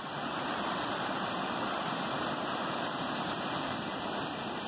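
Steady rush of turbulent white water pouring through a concrete fish pass, fading up over the first half second.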